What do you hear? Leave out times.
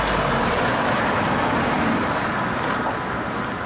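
A car driving over a railway level crossing.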